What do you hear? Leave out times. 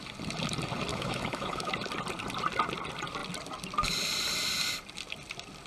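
Scuba diver breathing through a regulator underwater.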